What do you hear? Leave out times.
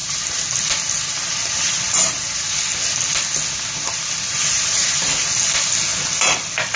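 Hot oil sizzling in a metal kadhai as grated garlic and ginger fry with cumin, asafoetida and ground spices, the tempering (tadka) for a chole gravy. A metal spatula stirs through it, with a few sharp clicks as it knocks the pan.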